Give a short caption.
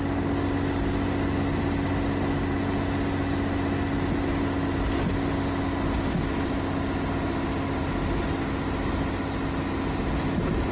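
Scania L113CRL bus's rear-mounted 11-litre six-cylinder diesel idling steadily, heard from inside the saloon.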